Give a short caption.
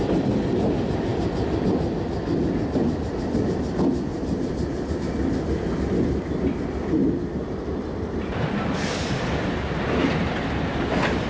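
Diesel locomotives rolling past: a steady engine rumble with wheels clattering over the rails.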